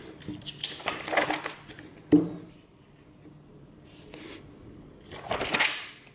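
A flat fridge magnet and a smartphone are slid across a tabletop by hand, making a rubbing scrape. This happens twice, and each scrape ends in a sharp clack as the pieces are set down against each other.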